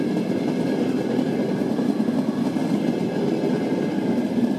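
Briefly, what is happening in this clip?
An RFI ETR 500 high-speed diagnostic test train passing through a station.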